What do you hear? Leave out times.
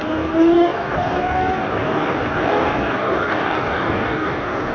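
Wind and road noise from a ride on an electric scooter.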